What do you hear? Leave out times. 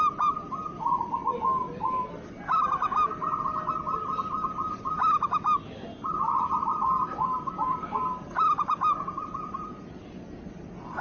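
Zebra doves (perkutut) cooing: phrase after phrase of quick, rattling notes, with only short gaps between them.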